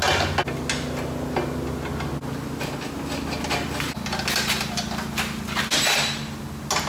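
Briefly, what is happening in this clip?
Light plastic clicks and knocks as a small generator's recoil-starter cover is handled and fitted back onto the engine housing.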